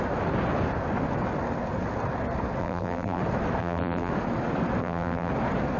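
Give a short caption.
Steady wind and tyre noise of a single-speed bicycle riding on asphalt, heard through a handlebar-mounted action camera.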